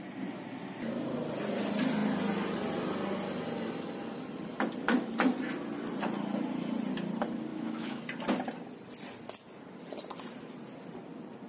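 A few sharp metal clinks and knocks from tools and parts as a scooter's front suspension hub is taken apart. A couple come about halfway through and a cluster follows near the end, one with a brief high ring. Under them a broad background rumble swells and then fades.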